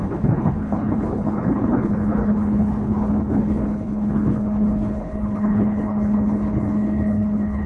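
Eerie ambient soundscape: a deep, rough rumbling noise, with a steady low drone tone coming in about a second in and fainter higher ringing tones joining near the end.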